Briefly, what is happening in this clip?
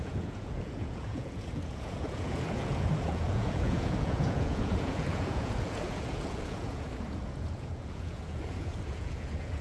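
Small ocean waves washing against the boulders of a rock breakwater.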